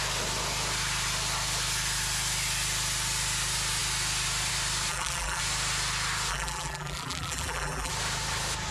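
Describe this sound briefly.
Pressure washer running, its lance jet spraying water with a steady hiss over the drone of the machine.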